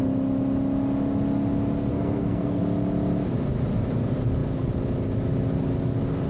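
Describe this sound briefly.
Volkswagen Golf 7 GTD's 2.0-litre turbodiesel four-cylinder heard from inside the cabin, pulling hard under acceleration with its note climbing.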